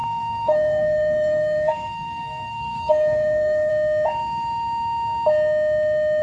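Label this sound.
level crossing alarm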